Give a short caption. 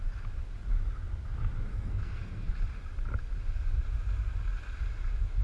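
Skis scraping and hissing over the snow during downhill turns, with steady wind rumble on the microphone.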